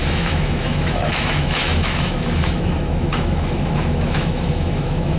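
Sheet of paper rustling, then a few short scratchy strokes of a marker on paper, over a steady low hum.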